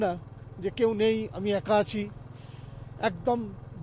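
A motorcycle engine running at a steady pace under way, a low even drone throughout, with a man talking over it in several short phrases.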